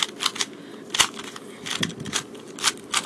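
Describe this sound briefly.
Plastic 3x3 speed cube being turned quickly by hand: its layers make rapid, irregular clicks and clacks in quick runs with short pauses.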